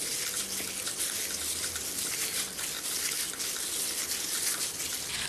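A gloved hand squishes and kneads grated pumpkin and grated young coconut through a wet rice-flour and coconut-cream batter in a stainless steel pot. It makes a continuous run of small, irregular wet squelches.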